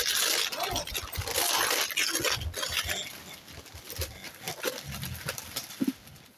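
Wrapping paper tearing and rustling as a Christmas present is unwrapped, loudest in the first two or three seconds, then quieter crinkling and handling.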